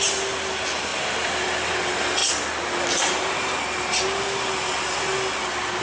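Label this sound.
truck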